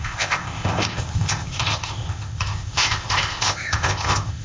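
Scattered clicks and light knocks from greenhouse base bars and their hardware being handled during assembly, over a steady low hum.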